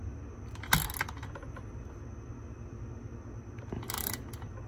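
Steel bar wrench clicking and scraping on the nut as a chainsaw bar stud is tightened, drawing the stud into the crankcase against a spacer. Two short bursts of metallic clicks, about a second in and about four seconds in.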